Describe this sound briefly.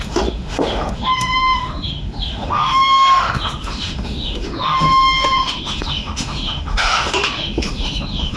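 Poultry calling on and off, repeated clucking with several longer honk-like calls, over a few sharp knocks and scrapes of a digging bar on broken stone and soil.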